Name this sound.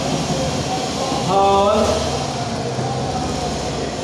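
man's voice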